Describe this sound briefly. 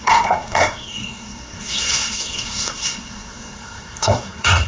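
Steel utensils clinking and knocking as a steel mixer jar and tumbler are handled against a pressure cooker pot while ground masala paste is poured in, with a splash of water poured into the mixer jar to rinse it out.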